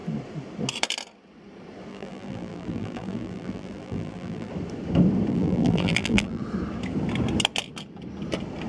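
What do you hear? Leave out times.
Thunder rolling in several long, low rumbling swells over steadily falling rain, with scattered sharp ticks.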